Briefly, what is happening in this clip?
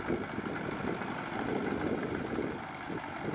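Cat D3K2 crawler bulldozer's four-cylinder diesel engine running under load as the dozer pushes soil, its sound rising and falling with the work.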